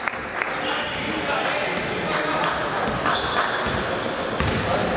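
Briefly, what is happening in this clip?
Live basketball play on a wooden court: the ball bouncing repeatedly amid players' shouts, echoing in a large sports hall.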